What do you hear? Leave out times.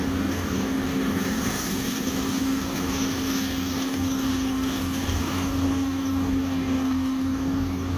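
New Holland CX 6.90 combine harvester running under load as it harvests grain maize, a steady engine drone with the hum of the threshing gear.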